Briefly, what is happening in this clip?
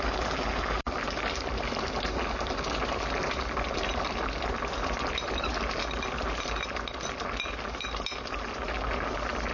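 Spicy braising liquid for hairtail simmering in a stainless steel pan: steady bubbling with many small pops and crackles.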